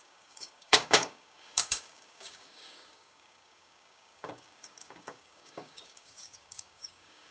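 Metal clinks and knocks from small two-stroke engine parts and hand tools being handled on a workbench. There are two pairs of sharp knocks about a second in, then lighter scattered taps and clicks.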